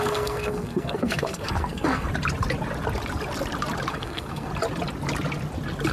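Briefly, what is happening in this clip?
Sea water trickling and lapping among shoreline rocks.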